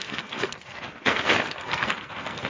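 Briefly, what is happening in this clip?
Plastic bag crinkling and rustling as it is handled.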